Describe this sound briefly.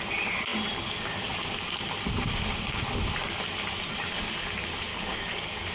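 Corn cutlets deep-frying in hot oil, a steady bubbling sizzle.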